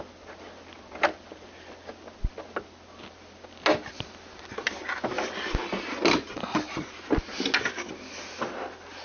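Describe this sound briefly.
Small metal clicks, taps and scrapes of M5 screws being started and turned with a hex key into the base of a 3D printer, scattered through with short pauses.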